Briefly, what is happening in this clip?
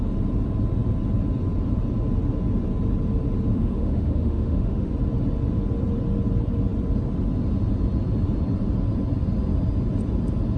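Steady airliner cabin noise by a window over the wing: the turbofan engines and airflow make a continuous low rumble with a faint steady whine above it, during the descent to land.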